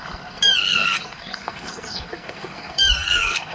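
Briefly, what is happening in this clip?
Small birds chirping and calling.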